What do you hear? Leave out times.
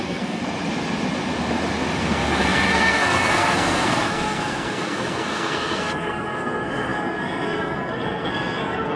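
Diesel-hauled passenger train passing close by.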